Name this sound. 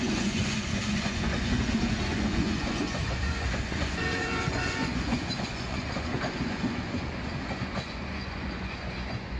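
train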